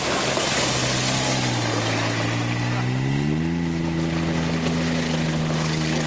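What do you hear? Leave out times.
Engine of a Tinger tracked amphibious ATV revving up and running steadily under load.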